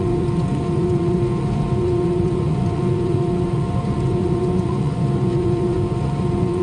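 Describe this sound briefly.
Airbus A320 jet engines heard from inside the cabin, spooling up.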